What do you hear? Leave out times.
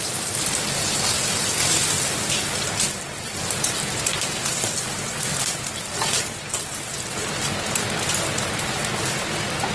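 Pork belly sizzling in a ridged grill pan, a loud, even frying hiss.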